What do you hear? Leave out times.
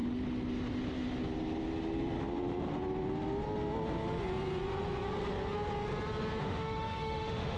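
BMW S1000RR inline-four superbike engine at race pace under heavy wind rush.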